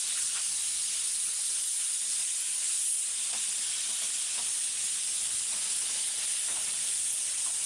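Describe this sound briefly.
Two narrow-gauge steam locomotives hauling a passenger train past, with a loud, steady hiss of steam.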